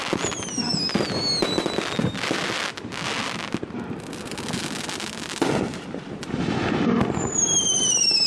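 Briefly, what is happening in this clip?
Firework cake of red, white and blue peony shells firing: repeated launch thumps and sharp burst bangs, with several whistling tones that fall in pitch as shells go up.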